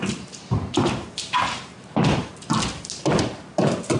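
Footsteps on a wooden floor, about two steps a second.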